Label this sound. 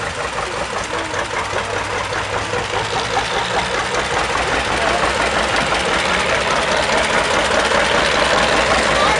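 tractor engine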